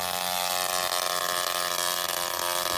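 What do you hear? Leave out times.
Small engine of a motorised knapsack sprayer running steadily at high speed.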